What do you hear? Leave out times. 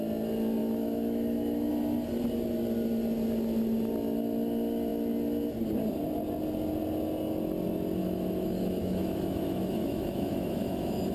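Mk2 Lotus Cortina's Lotus-Ford twin-cam four-cylinder engine at full throttle on a hillclimb run, recorded on board.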